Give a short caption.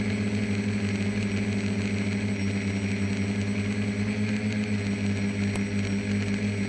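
Tricopter's three electric motors and propellers running with a steady hum of several tones that drift slightly in pitch as the throttle changes, heard from the camera mounted on the craft.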